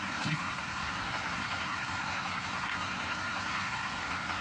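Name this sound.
tractor engine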